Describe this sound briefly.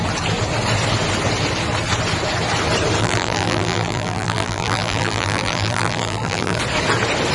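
Pool water splashing and lapping steadily around a small dog paddling, with a few small sharp splashes.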